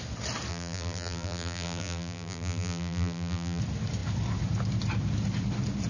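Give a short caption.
German Shepherds' paws pattering and claws clicking as the dogs move about.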